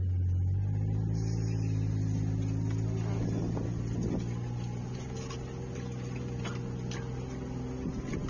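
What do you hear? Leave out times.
A side-by-side utility vehicle's engine running at low speed.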